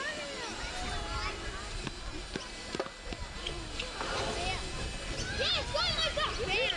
Currumbin Waters, QLD, Australia - Cricket game
Children recording a cricket game during a school holiday club, plus a bit of arguing about the game! A woodchip factory is whirring away in the distance.
Part of an Easter holiday sound workshop run by Gabrielle Fry, teaching children how to use equipment to appreciate and record sounds in familiar surroundings. Recorded using a Rode NTG-2 and Zoom H4N.
This workshop was inspired by the seasonal sound walks project, run by DIVAcontemporary in Dorset, UK.
Currumbin Waters QLD, Australia, 16 April 2015